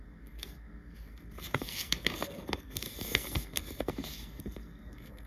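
Newspaper pages rustling and crinkling as they are slid along by hand, a run of crackly paper noise starting about one and a half seconds in and lasting about three seconds.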